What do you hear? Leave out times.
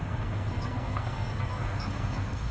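Heavy diesel construction machinery running steadily with a deep engine drone.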